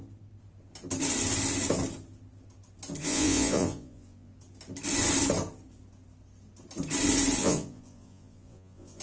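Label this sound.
sewing machine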